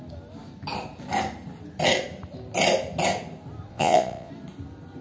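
A person coughing: about six coughs between one and four seconds in, some in quick pairs, the last the loudest. The cough of someone who is sick.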